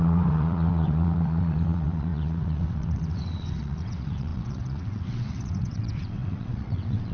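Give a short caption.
Outdoor ambience: a low steady machine hum.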